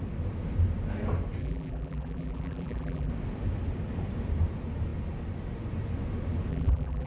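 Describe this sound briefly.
UP Express diesel multiple-unit train heard from inside the passenger car: a steady low rumble of the train running along the track, with occasional sharp clicks.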